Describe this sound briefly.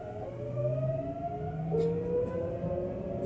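Tokyu 7700 series electric train running, heard from the front cab: the inverter-driven traction motors give a whine that climbs in pitch, drops back and climbs again in steps as the train gathers speed, over the rumble of the running gear.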